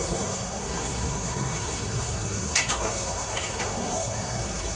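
Mutton sizzling in hot oil in a steel pot as it is stirred with a metal spoon during the bhunai, the high-flame searing stage of a karahi, with a couple of clinks of spoon on pot about three seconds in. A siren slowly rises and falls in the background.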